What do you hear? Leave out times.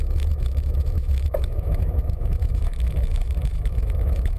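Steady rumble of wind and road noise while riding a bicycle along a city street, picked up by a bike-mounted camera.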